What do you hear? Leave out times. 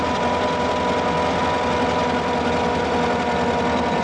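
Vintage car's engine and drivetrain running under load as it climbs a canyon grade in a lower gear, heard from inside the cab: a steady drone with a whine that sags slowly in pitch.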